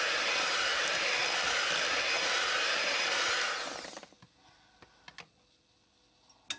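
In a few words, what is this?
hand mixer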